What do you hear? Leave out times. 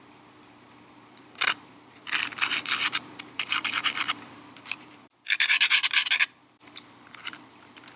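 Wooden matches handled in their cardboard matchbox, rattling and scratching in many short bursts.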